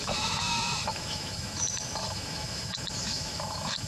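A short pitched animal call, about a second long, near the start, then a few sharp clicks, the loudest about three seconds in, over a steady high drone.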